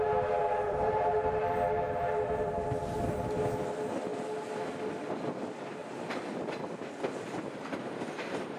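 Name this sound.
train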